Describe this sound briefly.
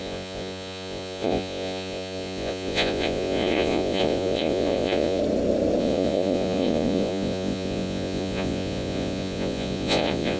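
Handling noise around a small aluminium boat.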